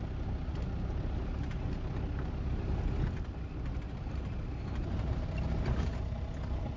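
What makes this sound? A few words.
vehicle engine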